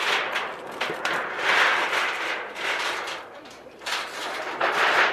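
Noise of a crowd of onlookers, many voices mixed together, swelling and fading every second or two.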